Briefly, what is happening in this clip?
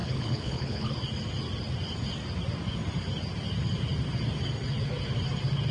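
Steady high-pitched chorus of insects, such as crickets, holding two even pitches.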